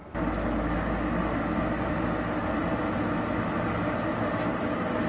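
Forge blower switched on about half a second in, then a steady rushing blast of air through the forge fire with a low hum, as the tar-coated hasp is heated to burn off the excess tar.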